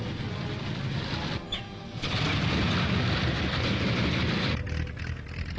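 Aircraft piston engines running, heard as a dense, steady noise on an old film soundtrack. It gets louder about two seconds in and drops back near the end.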